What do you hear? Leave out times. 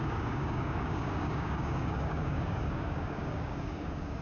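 Twin Rolls-Royce Trent XWB turbofans of an Airbus A350-900 at takeoff thrust as it climbs away.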